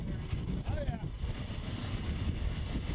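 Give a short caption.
Gravely Atlas utility vehicle's engine running as it drives over a rough field track, with a steady rumble and pitch that rises and falls with the throttle.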